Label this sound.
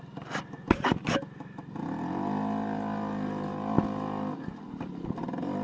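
dirt bike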